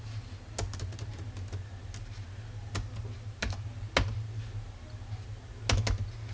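Typing on a computer keyboard: irregular keystrokes, a few of them louder, over a steady low hum.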